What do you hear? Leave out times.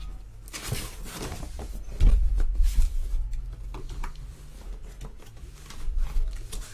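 Cardboard shipping case being handled on a table.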